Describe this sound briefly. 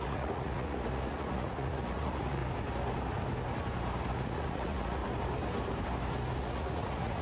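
Loud, steady engine of a Saen Saep canal passenger boat running under way, with wind and rushing water.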